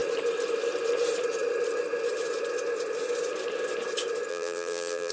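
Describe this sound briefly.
Live-steam model boiler and engine under low steam pressure: a steady hiss of steam with thin, wavering whistle tones held underneath, as the steam whistle tries to sound but doesn't fully blow, needing freeing up. A few light clicks come through.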